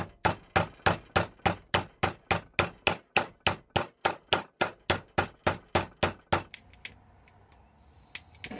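Quick, even hammer blows, about three a second, driving a wooden wedge into the top of a hammer handle to lock the head on; they stop about two-thirds of the way through. Near the end there are a couple of clicks, then a gas torch starts to hiss steadily.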